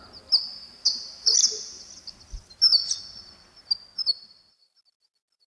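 Horned lark giving short, high chirps, each trailed by a long artificial echo, sparse and irregular, thinning out and stopping about four seconds in.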